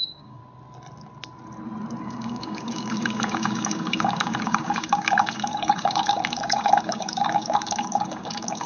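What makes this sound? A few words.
water dispenser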